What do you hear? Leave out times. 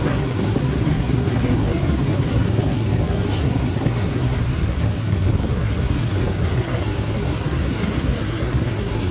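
Dense motorbike and scooter traffic moving off together: many small engines running close by, with a steady low rumble from the motorbike being ridden.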